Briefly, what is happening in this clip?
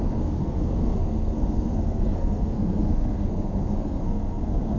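Car driving on a highway: steady engine and tyre road noise, a low rumble that holds even throughout.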